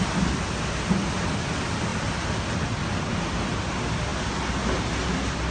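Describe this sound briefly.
Crushed ice rushing down a loading chute into a fishing boat's hold.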